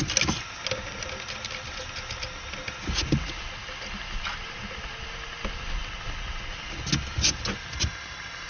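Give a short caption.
Irregular clinks, taps and knocks of steel fixture pieces, bolts and a clamp being handled against a lathe bed section on a steel workbench, with a few duller thumps as the heavy assembly is moved and set down.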